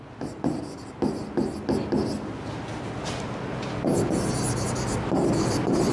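Stylus writing on the glass screen of an interactive display: an irregular run of short taps and scrapes as each letter is stroked, growing louder in the second half.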